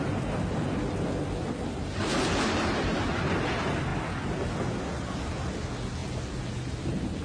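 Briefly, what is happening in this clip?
Thunderstorm: a constant rush of heavy rain and wind, with several loud rolls of thunder swelling up and fading.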